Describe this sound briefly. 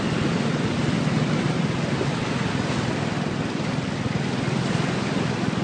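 Steady rush of flood water churned and sprayed up by motorbike wheels riding through a flooded street, with the sound of the motorbikes' traffic mixed in.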